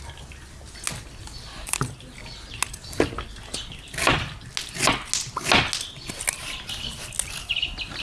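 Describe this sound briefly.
Fresh bean pods being snapped into pieces by hand: irregular crisp snaps.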